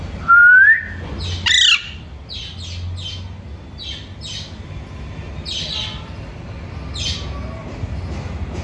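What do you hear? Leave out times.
Alexandrine parakeet calling.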